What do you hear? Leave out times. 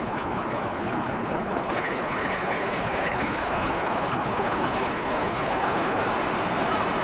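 Airliner's twin turbofan engines running at low thrust as it taxis on the runway: a steady rushing noise with a faint whine. Wind rumbles on the microphone throughout.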